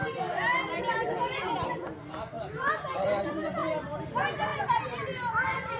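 A group of girls chattering and calling out, several high voices overlapping.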